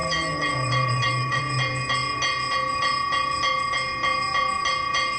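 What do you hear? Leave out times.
Temple bells rung rapidly and without pause through an aarti. Voices sing long, slow notes of the hymn underneath.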